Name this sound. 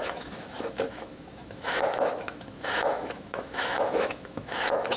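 knife chopping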